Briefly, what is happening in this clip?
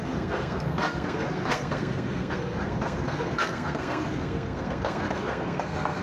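Freight train's coal wagons rolling past at close range: a steady rumble and rattle of steel wheels on the rails, with the clickety-clack of wheels over rail joints and sharp metallic clicks now and then.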